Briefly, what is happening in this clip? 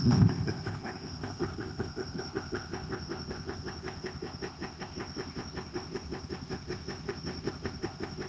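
Tractor engine running steadily under load as it pulls a trailer stacked with timber, its firing pulses even and unchanging.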